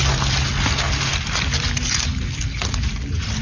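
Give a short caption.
Strawberry plant leaves rustling and crinkling as a hand reaches in among them to pick the berries.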